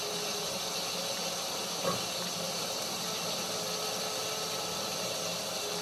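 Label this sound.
hiss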